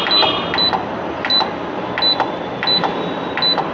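Control-panel keys of a Canon imageRUNNER 2002N copier pressed repeatedly to scroll down its settings menu, each press giving a click and a short high beep, about seven in a row at an uneven pace.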